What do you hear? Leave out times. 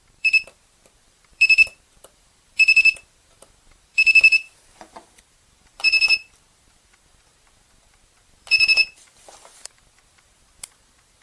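Piezo buzzer on a DIY spot welder board giving seven short high-pitched beeps at uneven intervals, with faint clicks of handling between them.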